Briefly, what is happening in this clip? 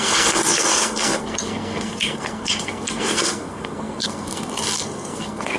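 Close-miked eating: several loud slurps of pho rice noodles and broth, with crunchy bites and chewing of deep-fried shrimp and many small crackles and clicks between them.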